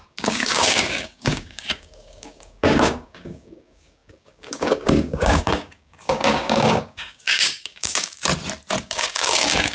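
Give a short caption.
Hands squishing and folding a mix of old slimes, some with foam beads and sprinkles, giving sharp pops and crackles as air pockets burst.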